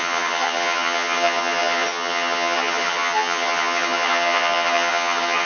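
Steady workshop din: a continuous hiss and hum of running machinery with a faint steady tone through it, and a light click about one and a half seconds in.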